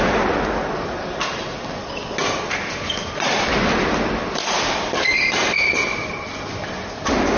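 Badminton rally: sharp racket strikes on the shuttlecock about once a second, with thuds of footwork and a few brief squeaks near the middle.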